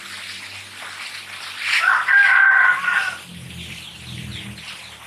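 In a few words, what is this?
rooster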